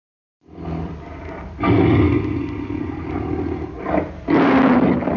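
Tiger roaring, starting about half a second in, with the two loudest roars about one and a half seconds in and again near the end.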